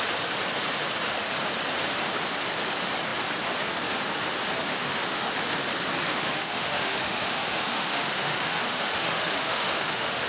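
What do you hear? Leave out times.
Whitewater of the Roaring River cascading over boulders at the Alluvial Fan waterfall.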